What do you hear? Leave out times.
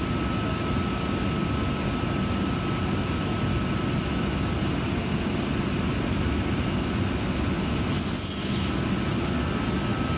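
Sydney Trains double-deck electric train standing at the platform with a steady low hum and rumble from its onboard equipment.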